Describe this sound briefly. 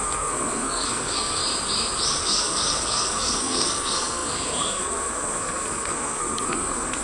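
Cicadas droning steadily in a high, continuous buzz.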